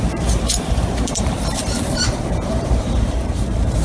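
Grape-vine leaves rustling and brushing against the camera in a few short, sharp ticks over a low, steady background rumble.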